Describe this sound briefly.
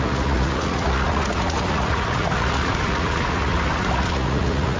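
Steady rushing noise of a large gas stove burner under a big pot of chicken boiling hard, with a low fluttering rumble.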